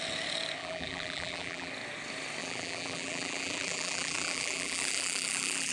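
A steady, engine-like drone with a low rumble, holding level throughout; a faint low thud comes about half a second in.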